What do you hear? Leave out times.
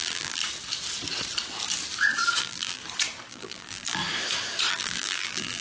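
Close-up sounds of a person eating braised pork belly with big bites: wet chewing, lip smacking and slurping, with irregular clicks and sucking noises.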